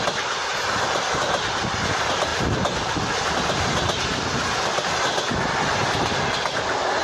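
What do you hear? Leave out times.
ChS7 electric locomotive and its passenger coaches passing close at speed: a loud rush of wheels on the rails with rapid clickety-clack as the wheelsets cross the rail joints.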